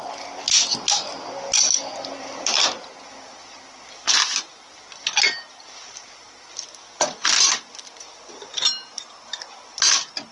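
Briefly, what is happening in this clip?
Steel clutch drum and hub parts from a Mazda FN4A-EL / Ford 4F27E automatic transmission clinking and knocking against each other and a metal tray as they are handled and lifted apart: about a dozen sharp metallic clicks at irregular intervals, a few with a short ring.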